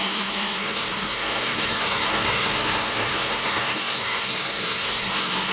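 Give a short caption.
CNC plasma torch cutting steel square tube: a loud, steady hiss of the plasma arc and gas jet.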